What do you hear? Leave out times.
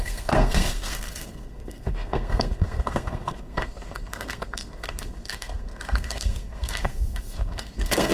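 A trading card pack wrapper being torn open and crinkled, with the cards inside being handled: an irregular run of small clicks and rustles.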